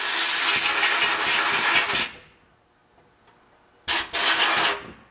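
Abrasive blast cabinet gun blasting the metal bottom cover of a power door lock actuator: a loud rushing hiss of air and grit for about two and a half seconds, then after a pause a shorter burst near the end.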